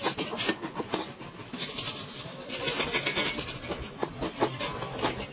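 A metal hand tool scraping and clinking against the sheet metal of a Toyota Corolla's trunk lid, in irregular short strokes.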